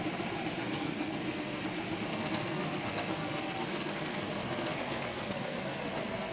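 Two model freight trains passing each other on a model railroad layout, making a steady rolling rumble of wheels on the track.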